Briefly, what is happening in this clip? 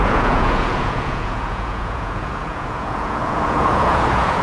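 Road traffic: several cars pass one after another, their tyre and engine noise swelling and fading.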